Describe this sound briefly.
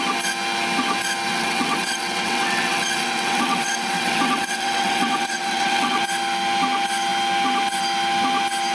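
LPKF 93s PCB milling machine drilling 0.9 mm holes in a circuit board: its spindle at about 52,000 rpm gives a steady high whine over the hum of the dust suction.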